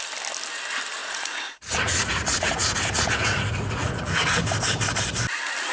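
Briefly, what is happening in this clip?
Hand sanding with an 800-grit foam scuff pad, rubbing in short, uneven scratchy strokes over a car door's painted surface around the door handle recess. This scuffs the clear coat so the new clear coat will adhere.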